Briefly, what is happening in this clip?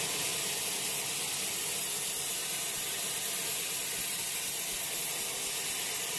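Sawmill band saw running steadily as it rips lengthwise through a wet teak log. It makes a continuous, even hiss that does not change.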